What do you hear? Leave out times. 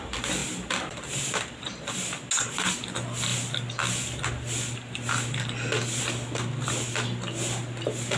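Raw, uncooked white rice grains being chewed close to the microphone: a rapid, irregular series of crisp crunches and cracks, over a steady low hum.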